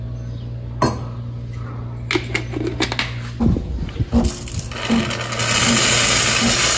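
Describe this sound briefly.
A few metal clinks as a milk pitcher is handled.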